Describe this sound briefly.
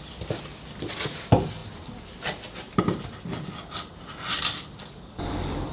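Irregular knocks, taps and scrapes of wood being handled.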